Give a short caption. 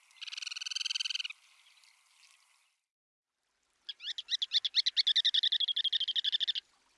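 A run of different water birds' calls.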